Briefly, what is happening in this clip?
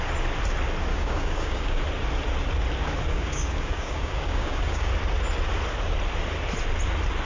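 Mountain river water rushing steadily, an even hiss of flowing water over a low rumble.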